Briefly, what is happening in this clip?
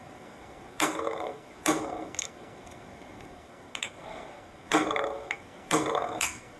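Hammer striking a drill bit used as a makeshift punch, knocking the ground-off old rivets out of a tractor brake shoe. There are sharp metallic blows, each with a short ring: three spaced strikes.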